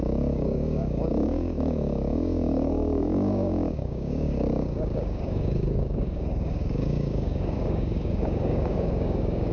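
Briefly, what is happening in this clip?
Dirt bike engine running under changing throttle on a rough trail, its pitch rising and falling as the rider works the throttle.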